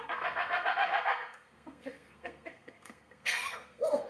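Cockatoo calling: a loud, raspy, rapidly pulsing chatter for about a second and a half, a few soft clicks, then a short screech near the end.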